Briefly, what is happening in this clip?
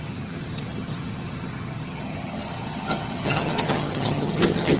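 Kiddie trackless train running: a steady low drone from its motor, with the cars knocking and rattling as it rolls over rough ground.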